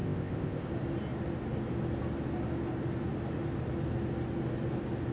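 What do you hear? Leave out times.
Cabin noise inside a Boeing 787-9 descending toward landing: the steady drone of its Rolls-Royce Trent 1000 engines and the rush of airflow past the fuselage, with a constant low hum and a steady mid-pitched tone running through it.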